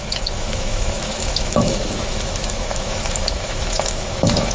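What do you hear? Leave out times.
Gram-flour pakoras deep-frying in hot oil in a wok: a steady sizzle with scattered crackles. A slotted spoon stirs and turns them, giving a few sharp clicks against the pan.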